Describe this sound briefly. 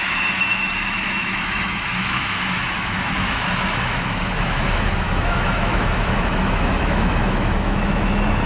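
Steady road-traffic noise, the roar of passing cars and trucks inside a tiled road tunnel.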